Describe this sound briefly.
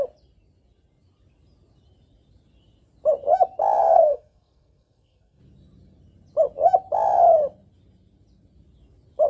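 Female spotted dove cooing again and again.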